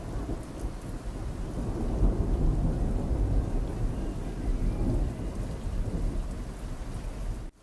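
Heavy rain with a long rolling rumble of thunder, loudest in the middle. Near the end the rumble breaks off abruptly, leaving only quieter rain.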